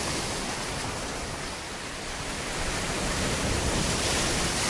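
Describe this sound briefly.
Gentle surf.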